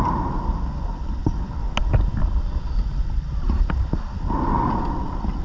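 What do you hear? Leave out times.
Underwater recording of a scuba diver breathing through a regulator.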